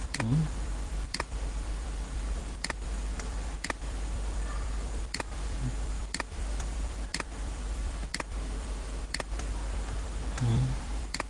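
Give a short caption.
Computer mouse clicking.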